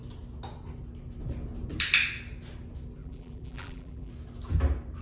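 A puppy's claws ticking faintly on a vinyl-plank floor as it trots about. A loud, sharp scraping rattle comes about one and a half seconds in, and a dull thump about four and a half seconds in.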